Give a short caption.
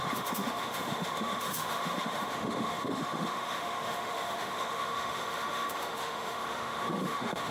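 Steel scissor-linkage arms of a folding attic ladder clinking and rattling against each other and the steel worktable as they are handled, in several short spells.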